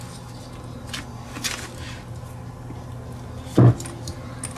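Small clicks of metal alligator clips and test leads being handled and clipped onto a battery pack's wires, over a low steady hum. About four seconds in comes one loud, short thump.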